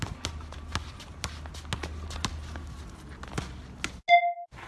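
Basketball dribbles and sneaker footsteps on a hard court, as irregular knocks and scuffs over a low steady rumble. About four seconds in a short, loud beep-like tone cuts in, with the other sound dropping out around it.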